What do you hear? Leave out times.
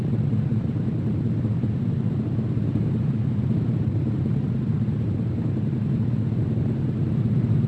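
Zeppelin airship engines droning, a low steady rumble.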